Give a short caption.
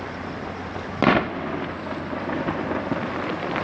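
Aerial firework shells bursting.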